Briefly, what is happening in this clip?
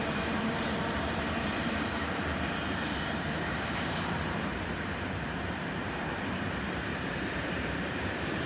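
Freight train of covered goods wagons rolling steadily past, a continuous running noise of wheels on rails.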